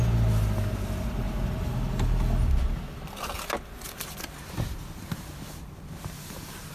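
Corvette C8's V8 idling just after a rev, then cutting out about three seconds in. A single sharp click follows a moment later, then a few faint clicks.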